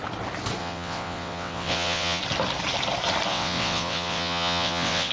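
A pot of chicken, potatoes and tomatoes cooking in oil and liquid, bubbling and sizzling with a steady crackle that grows louder about one and a half seconds in.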